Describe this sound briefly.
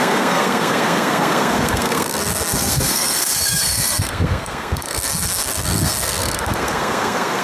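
Steady rushing noise of wind and sea.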